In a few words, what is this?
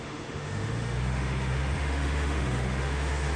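car engine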